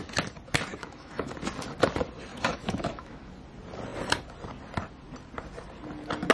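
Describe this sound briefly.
Cardboard perfume gift box being handled and opened at close range.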